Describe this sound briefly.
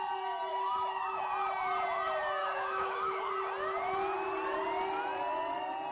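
Several sirens wailing at once, their pitches sliding up and down over one another.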